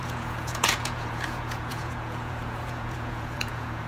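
Tarot cards being handled: a few light clicks and taps, the clearest about a second in, over a steady low hum.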